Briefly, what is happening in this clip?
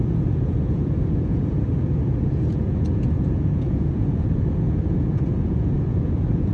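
Steady cabin noise of an Airbus A321-200 airliner in flight: a constant low rumble of engines and rushing air.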